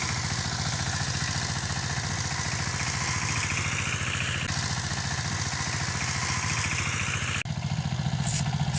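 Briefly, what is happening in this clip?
Power tiller engine running steadily with a low, even hum.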